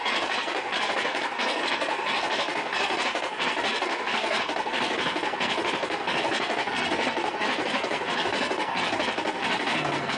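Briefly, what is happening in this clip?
Electric locomotive's horn sounding one long blast.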